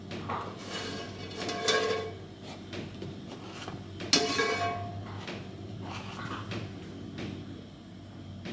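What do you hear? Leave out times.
Irregular clinks and clatters of kitchenware: a frying pan, spatula and table knife knocking against a ceramic plate as pancakes are served and spread is put on them.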